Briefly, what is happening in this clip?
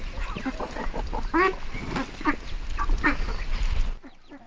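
A flock of white domestic ducks quacking noisily together as feed arrives.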